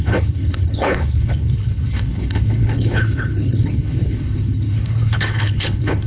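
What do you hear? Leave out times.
Light metallic clicks and clinks of a steel Category 2 quick-hitch adapter bushing being handled on a hitch pin and a roll pin being fitted into its hole.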